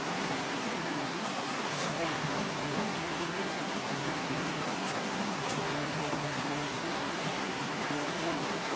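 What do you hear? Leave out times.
Steady rushing of the Niagara River's whitewater rapids, an even noise with no rise or fall.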